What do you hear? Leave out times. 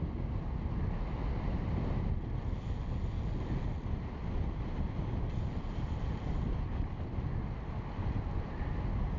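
Wind rushing and buffeting over a helmet-mounted camera's microphone as a road cyclist rides at race speed in a group, a steady low rumble with a few brief patches of higher hiss.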